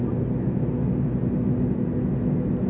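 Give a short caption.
Cabin noise inside a McDonnell Douglas MD-83 climbing out after takeoff: a steady drone from its tail-mounted Pratt & Whitney JT8D engines and the rush of air past the fuselage, with a low hum held on one pitch.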